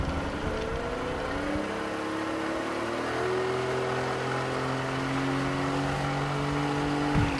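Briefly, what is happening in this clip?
Boat engine opening up suddenly and pulling hard to tow a wakeboarder, its note climbing steadily in pitch as it accelerates.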